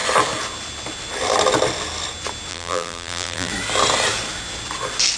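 A person snoring: a rough snore about every two and a half seconds, with a few short knocks in between.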